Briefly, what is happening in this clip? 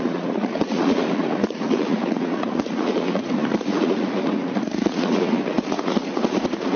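Many fireworks going off at once: a dense, continuous crackle of bursts and pops.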